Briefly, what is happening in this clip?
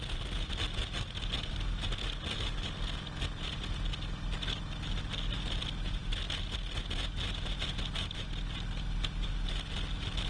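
Touring motorcycle's engine running steadily at road speed, with constant wind rush on the microphone.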